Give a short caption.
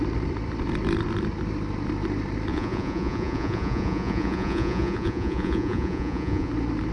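Yamaha R6 inline-four engine heard from onboard.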